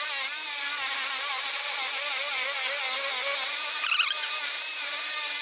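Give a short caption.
Electric carving knife running, its two serrated back-and-forth blades sawing through dirt bike seat foam: a steady buzz whose pitch wavers slightly as the load on the blades changes.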